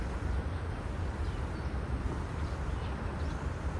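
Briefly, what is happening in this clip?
Outdoor background.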